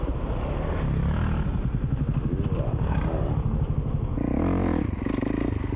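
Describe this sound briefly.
Motorcycle engine running loud with revs rising and falling as it is ridden.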